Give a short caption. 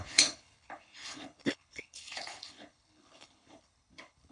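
Knife cutting raw peeled potato into strips on a wooden chopping board: a string of short, irregular knocks of the blade on the board with slicing scrapes between them.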